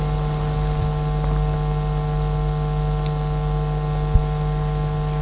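Steady electrical mains hum on the audio track, with a brief low thump about four and a half seconds in.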